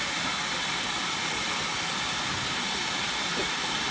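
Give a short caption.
Steam locomotive, a GWR Manor class 4-6-0, hissing steam steadily while it stands ready to depart, without the beat of exhaust.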